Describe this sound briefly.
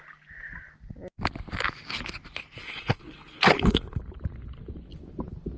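Seawater splashing and sloshing as a European sea bass thrashes beside a landing net and is handled.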